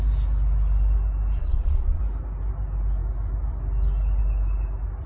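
Steady outdoor background: a low rumble with insects calling in a faint, steady high tone.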